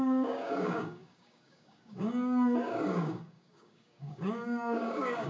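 Lion roaring: three long, loud roars about two seconds apart, each rising and then falling in pitch.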